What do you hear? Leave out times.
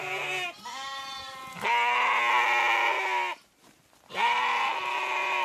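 Sheep bleating over and over.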